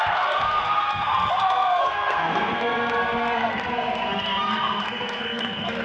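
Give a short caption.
Spectators in an echoing gym yelling and shouting encouragement at a wrestling bout.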